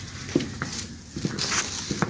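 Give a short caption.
Footsteps and shoe scuffs on a hard floor as someone walks slowly, with handling rustle from a handheld camera.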